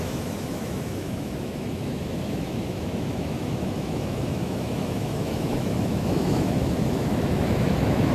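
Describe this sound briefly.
Ocean surf breaking and washing up a beach.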